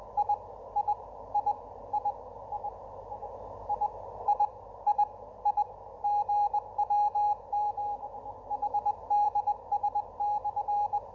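The GW7HDS 10-metre amateur radio beacon's Morse code (CW) signal, heard through a Kenwood TS-2000 receiver: a single steady beep keyed in dots and dashes over a narrow hiss of band noise. The signal fades weaker about three seconds in and comes back strong a second or so later.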